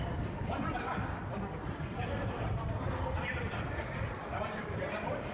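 Many sneakered feet thudding and shuffling on a hardwood gym floor as a group of players walks and settles into a line, with indistinct voices in the hall.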